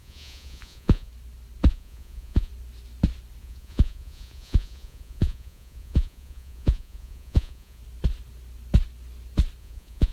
Footsteps, patting
Me patting my hand on a couch cushion. Thought it sounded kinda like foot steps
couch, cushion, feet, foot, footstep, footsteps, ground, pat, patting, pillow, plod, step, steps, thud, thump, velour, walk, walking